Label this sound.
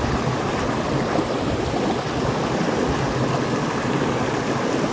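river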